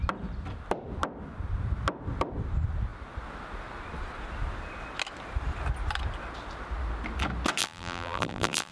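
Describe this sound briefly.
Pneumatic coil siding nailer (DeWalt) firing nails through rough-sawn trim boards into wooden siding: dozens of sharp nail shots at an uneven pace, some in quick pairs.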